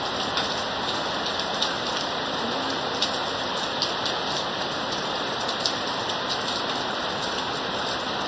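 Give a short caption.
Heavy rain falling steadily, with many close drops ticking on a nearby surface over a dense, even hiss.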